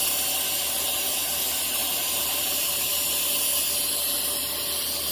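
Mist coolant nozzle on a milling machine, fed by compressed air, hissing steadily as it sprays coolant at the drill.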